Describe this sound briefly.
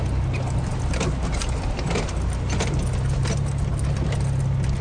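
Vehicle engine running at low speed, heard from inside the cab, its low drone shifting in pitch with the throttle. Frequent knocks and rattles from the cab and loose items as the vehicle bumps over a rough, muddy dirt track.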